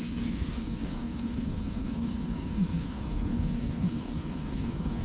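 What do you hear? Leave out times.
Steady high-pitched drone of a summer insect chorus.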